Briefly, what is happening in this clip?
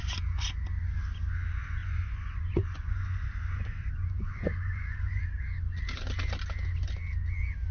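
A flock of birds calling continuously, many short chirps overlapping, over a steady low rumble, with a few sharp clicks.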